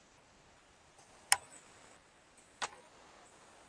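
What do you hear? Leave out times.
Computer mouse clicking.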